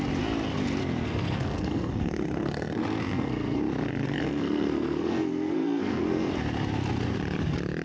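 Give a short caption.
Yamaha YZ450F's single-cylinder four-stroke engine, heard from on board, revving up and dropping back again and again as the rider accelerates, shifts and rolls off the throttle.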